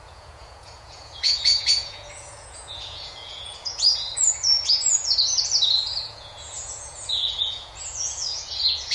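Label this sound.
bird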